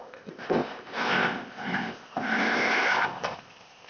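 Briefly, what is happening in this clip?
Sliding wooden lid of a small box being dry-fitted in its grooves: a quick run of light wooden knocks.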